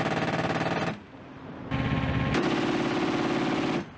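Rapid machine-gun fire in two bursts, the first about a second long and the second about two seconds long, with a short pause between: the Avenger air-defence turret's .50-calibre machine gun firing.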